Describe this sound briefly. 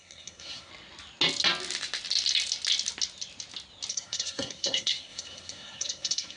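Oil and garlic, shallot and chili spice paste frying in a wok, crackling in intermittent clusters.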